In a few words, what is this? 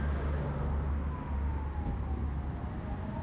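traffic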